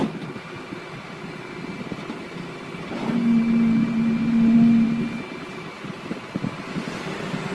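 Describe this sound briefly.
New Holland LW110 articulated wheel loader's diesel engine running as the machine drives and steers.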